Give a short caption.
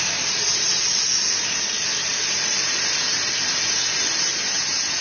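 Pressure-washer water jet spraying onto the fins of an air conditioner's outdoor condenser coil during a wash, a steady hiss.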